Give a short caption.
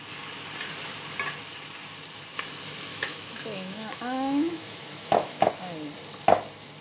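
Sliced onions sizzling in hot oil in a stainless steel pot while a spoon stirs them, clicking against the pot.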